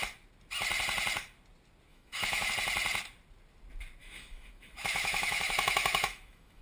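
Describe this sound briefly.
Airsoft electric rifle firing full-auto bursts.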